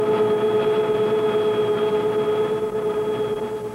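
Helicopter in flight heard as a steady, even-pitched whine over a faint hiss, with no audible rotor beat.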